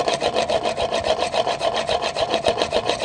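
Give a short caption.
Steel plane iron in a honing guide being rubbed back and forth on an extra-fine diamond sharpening stone: a steady, rhythmic rasping scrape of quick, even strokes without a break. It is the honing of the iron's secondary bevel on the finest grit.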